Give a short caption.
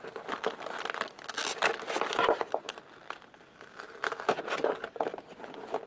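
Hands handling packaging in a cardboard shipping box.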